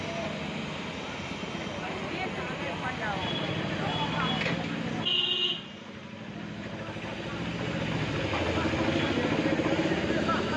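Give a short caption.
Busy street ambience: many voices talking over vehicle traffic.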